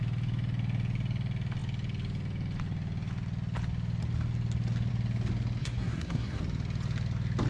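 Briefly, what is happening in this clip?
A pump's motor running steadily.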